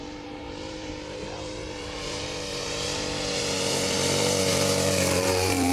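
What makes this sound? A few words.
model airplane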